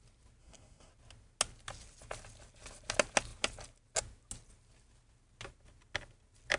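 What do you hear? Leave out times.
Small Torx T4 screwdriver working screws out of a laptop's bottom cover: irregular light clicks, taps and ticks of the driver tip, screws and gloved hands against the case.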